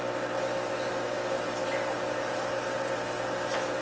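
Steady electrical hum from running aquarium equipment, even in level with no splashes or knocks.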